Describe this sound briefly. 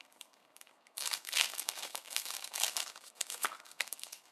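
Clear plastic packaging being peeled and torn open and a paper memo pad handled.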